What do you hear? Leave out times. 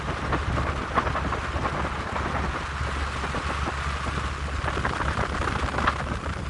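Aluminium boat underway: the outboard motor running steadily under a constant wash of wind buffeting the microphone and water rushing past the hull.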